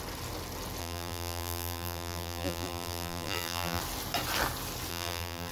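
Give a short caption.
Shredded cabbage and beef being stirred in a pot over low frying sizzle.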